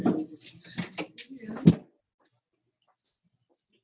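Indistinct low voice sounds and knocks, ending in one loud sharp thump about two seconds in. Then the audio cuts out abruptly to complete silence.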